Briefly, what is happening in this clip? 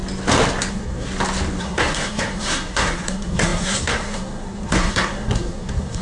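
Irregular knocks and clunks from a wheelchair's frame and a-arm suspension as it is rocked and rolled to test its air shocks, pumped to 150 psi, with a few louder bangs and a steady hum underneath.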